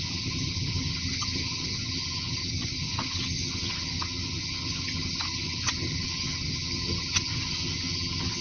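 Steady hiss and low hum with a few faint clicks and rustles of fingers tearing roti on a steel plate.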